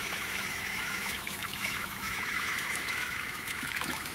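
Hooked crucian carp being played through shallow water: steady trickling and splashing at the surface as it is drawn out of the reeds.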